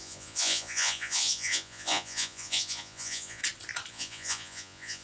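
Red fox chewing raw chicken: a run of faint, irregular wet crunches and clicks, busiest in the first half and thinning out toward the end.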